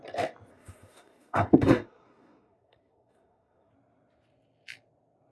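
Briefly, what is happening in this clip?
Paper and tape handling on a craft table: tape pulled off a roll and torn, and paper pieces rustled, pressed down and set aside, in short separate bursts.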